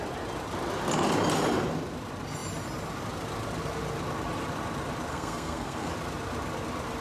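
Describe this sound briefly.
A forklift running as it lifts the front of a car.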